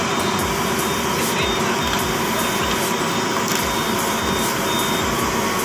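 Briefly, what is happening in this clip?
Yanmar mini excavator's diesel engine running at a steady speed.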